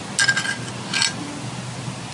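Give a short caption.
Garden trowel knocking and scraping against gravel and dirt.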